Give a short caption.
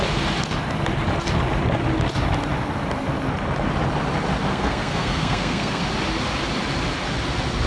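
Steady whirring and rumble of a running LEGO layout: small electric motors driving the Ferris wheel and trains.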